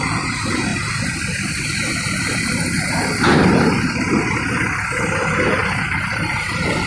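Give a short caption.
Lorry engines running as trucks drive off a ferry's ramp onto a steel-grating linkspan.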